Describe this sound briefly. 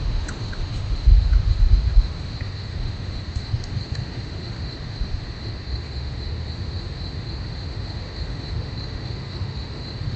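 Night insects chirping in a steady, fast, even pulse, over a young fox chewing at a tree stump.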